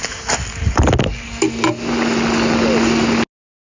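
A phone is handled and set down, with several knocks and thumps on its microphone in the first two seconds. A steady low hum follows, and the sound cuts off abruptly shortly before the end.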